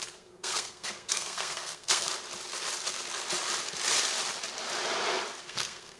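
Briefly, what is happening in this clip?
Tissue paper rustling and crinkling as hands dig through a shoebox.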